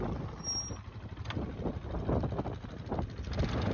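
2002 Polaris Sportsman 500 ATV's single-cylinder four-stroke engine running at low speed as it rolls over gravel, dropping quieter in the middle and picking up again near the end. A short high chirp sounds about a second in.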